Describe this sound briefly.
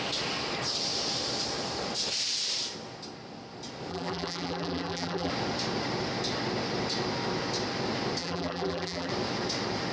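Stationary diesel locomotive running steadily, with a regular light ticking over its engine noise.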